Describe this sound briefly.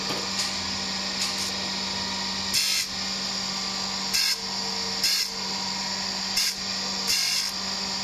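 Surface grinder running, its abrasive wheel grinding a metal ring on the magnetic chuck: a steady motor hum and whine.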